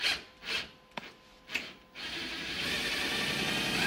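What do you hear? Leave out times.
Bosch Impactor cordless impact driver driving a long screw into a wall. Short stop-start bursts come first.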